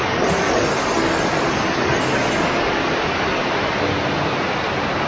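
Steady rush of a stream's water cascading over rocks.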